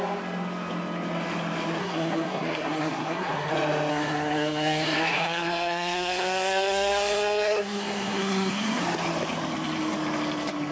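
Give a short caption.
A Legends race car's motorcycle engine at speed, its pitch climbing as it accelerates.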